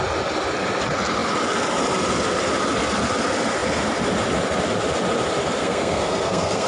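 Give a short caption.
Steady rushing of river water running between granite boulders, with a faint steady high tone above it.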